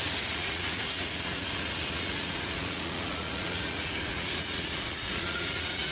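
CNC hinge-boring and lock-mortising machine running, a steady machine noise with a high whine from its spindles. The whine drops out for about a second and a half in the middle and then comes back.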